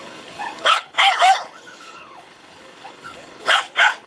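Dogs barking: a few short barks, two about a second in, the second longer and wavering like a yelp, and one more near the end.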